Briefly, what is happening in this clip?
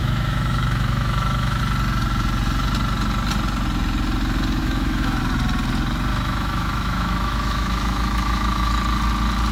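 Diesel engines of a Yanmar mini excavator and a Yanmar tracked mini dumper running steadily at work.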